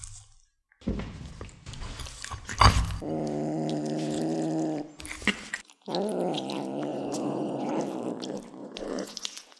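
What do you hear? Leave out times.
Kittens gnawing and chewing a raw duck leg.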